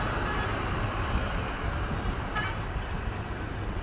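Diesel engines of an excavator and a backhoe loader running steadily, a constant low hum under a broad mechanical noise.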